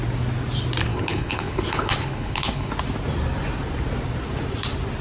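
Slime tube sealant's plastic squeeze bottle crackling as it is squeezed to push sealant through its hose into the tyre valve: a quick run of sharp light clicks about half a second in, and one more click near the end.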